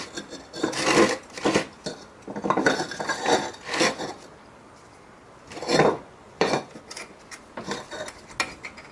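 Perforated wooden blocks and a small aluminium part being handled and set down on a wooden bench: irregular clattering and knocks, with a short lull before the loudest knock about six seconds in.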